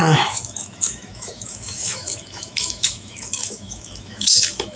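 A person chewing food close to the microphone: scattered short wet clicks and smacks of the mouth. A spoken "wow" trails off at the very start.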